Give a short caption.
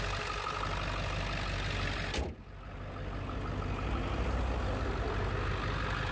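The 7.3-litre Power Stroke V8 turbo diesel of a 2002 Ford Excursion idling steadily.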